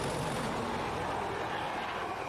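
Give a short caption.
Class 37 diesel locomotive passing close.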